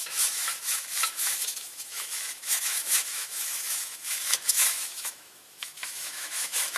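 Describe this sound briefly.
Brush scrubbing a soapy wheel and tyre in quick, irregular scratchy strokes, with several short pauses.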